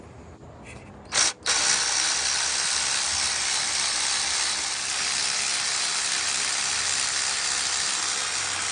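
Cordless electric ratchet spinning out the long bolt of an idler pulley. A short burst about one and a half seconds in, then it runs steadily.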